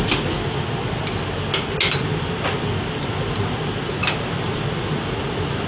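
Glass petri dishes clinking and tapping as they are handled on a steel work surface: about five short sharp clicks, the loudest about one and a half seconds in. Under them runs the steady blower noise of a biosafety cabinet.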